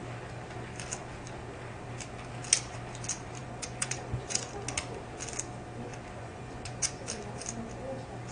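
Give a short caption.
Poker chips clicking as players handle and riffle their chip stacks: many small, sharp, irregular clicks over a low steady hum.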